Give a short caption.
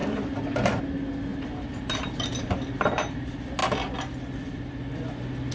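Workshop of hand injection molding machines: a steady machine hum, broken by irregular metallic clinks and knocks of the lever presses and steel molds being worked.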